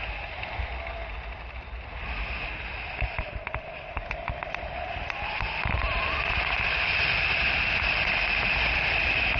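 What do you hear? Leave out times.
Wind rushing over a helmet camera's microphone during a parachute descent under canopy: a steady, surging rush with frequent crackles and pops.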